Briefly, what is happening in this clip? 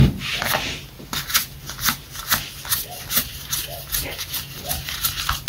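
Magic: The Gathering cards being flipped through and handled by hand: a faint, irregular run of soft clicks and rustles.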